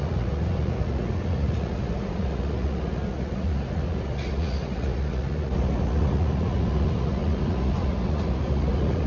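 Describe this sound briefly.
Steady low engine hum and rumble heard from a seat inside a running public bus.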